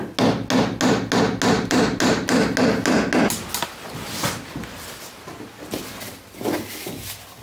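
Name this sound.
hammer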